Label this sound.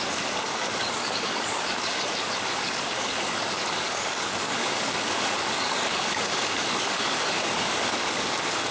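river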